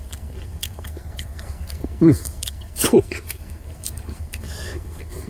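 Chewing a bite of a ripening service tree fruit (Sorbus domestica), already soft: small, quiet wet clicks throughout, with two short falling "mm" hums in the middle.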